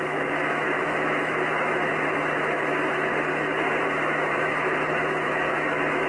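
Shortwave receiver's steady static hiss on the 27 MHz CB band in sideband mode while being tuned up the band, with no station coming through. The hiss stops sharply above about 3 kHz at the sideband filter, with a steady low hum underneath.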